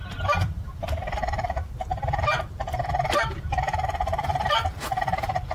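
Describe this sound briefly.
Chickens calling.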